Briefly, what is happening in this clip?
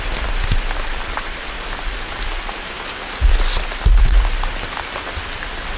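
Steady rain hissing throughout, with soft handling sounds as paper cutouts are moved on a notebook page.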